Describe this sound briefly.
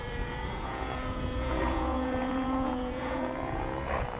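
Nitro RC helicopter (Align T-Rex 700N with a YS 91 SR-X glow engine) flying manoeuvres: engine and rotor whine rising and falling in pitch as it works through the air.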